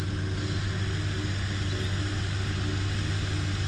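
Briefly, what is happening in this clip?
Pickup truck engine idling steadily, a low even hum.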